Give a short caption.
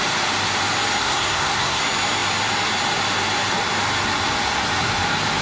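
Hand-held hair dryer blowing steadily on damp hair, a continuous even rush of air and motor.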